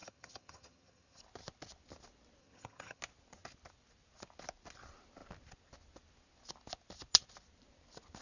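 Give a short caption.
Ethereal Visions tarot deck being shuffled by hand: a run of quick, irregular card snaps and riffles, with a few sharper slaps.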